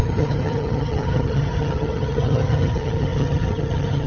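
Motorboat engine running steadily, a continuous hum that wavers slightly in pitch, over a low rumble of wind on the microphone.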